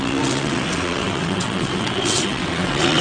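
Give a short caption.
Busy background noise: a steady low rumble with indistinct voices, and a few brief clicks.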